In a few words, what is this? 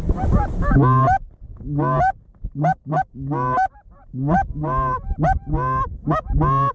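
goose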